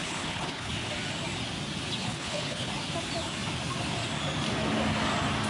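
Steady outdoor background noise with faint bird calls.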